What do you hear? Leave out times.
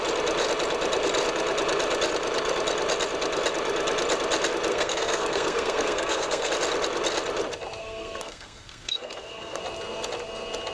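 Singer Patchwork 7285Q computerized sewing machine. First comes a quick run of short high beeps and clicks from its stitch-selection buttons.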